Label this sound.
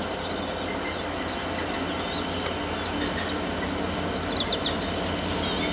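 train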